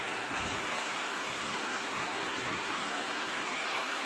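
Shallow river rushing over rocky riffles: a steady, even rush of water.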